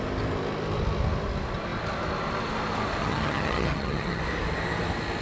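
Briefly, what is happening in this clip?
Traffic and crowd noise with a murmur of voices.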